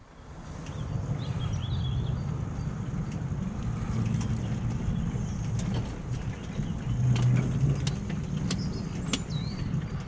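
A miniature-railway locomotive's engine running steadily as it travels along the track, swelling a little about six and a half seconds in, with scattered sharp clicks.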